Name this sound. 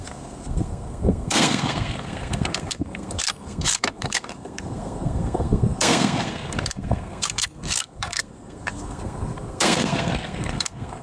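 rifle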